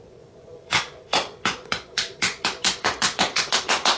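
A run of about fifteen sharp knocks from the horror video playing on the TV. They begin about a second in and speed up steadily, from about two a second to about seven a second.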